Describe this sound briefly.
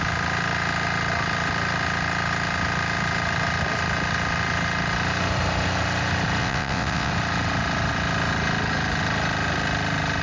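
MEP-831A generator's single-cylinder diesel engine running steadily without surging, its speed held by an aftermarket Kurt Klopp governor controller.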